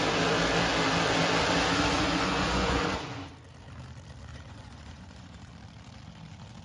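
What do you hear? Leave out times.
Supercharged nostalgia drag-racing engines running at full volume, revving and pulling down the strip.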